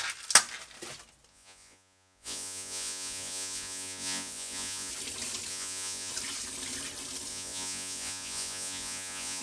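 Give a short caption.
Corn husks being torn and stripped from ears of super-sweet corn: a run of irregular rustling rips with a few sharp, louder tears.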